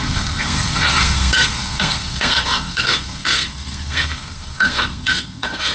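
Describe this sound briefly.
A metal spatula stirs and scrapes in a wok as a garlic, dried prawn and chilli mixture fries with a soft sizzle, over a low hum.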